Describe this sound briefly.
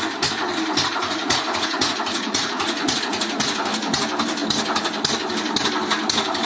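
Small single-cylinder petrol engine of a Ransomes MG crawler idling.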